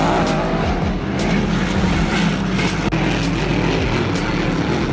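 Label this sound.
hydroplane boat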